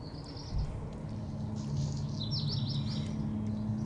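A small songbird singing: a short rising phrase at the start, then a quick run of repeated chirps about two to three seconds in, over a steady low hum.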